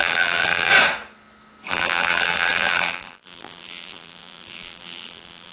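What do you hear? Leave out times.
Electric drive motors and rubber tracks of a small tracked robot whirring in start-stop bursts as it is driven: a string of short bursts.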